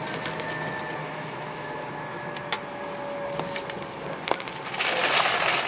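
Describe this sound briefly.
Meitetsu μSKY electric train heard from inside the car: a steady low running hum with a thin motor whine that falls slowly in pitch as the train slows.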